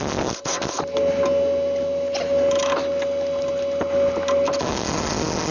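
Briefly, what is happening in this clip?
Cordless power wrench whirring in several runs with short stops, spinning a nut off and back onto a suspension arm bolt.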